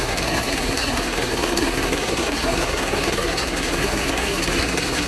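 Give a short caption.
Volvo FH 460 tractor unit's 13-litre straight-six diesel idling steadily, with a couple of faint clicks.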